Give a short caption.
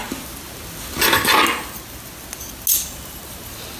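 Tableware handling.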